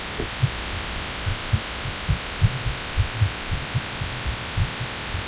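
A woman's fast heartbeat recorded close up: a steady run of low thumps over a constant hum. She is sick and has taken cough medicine.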